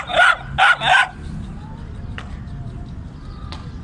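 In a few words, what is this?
dog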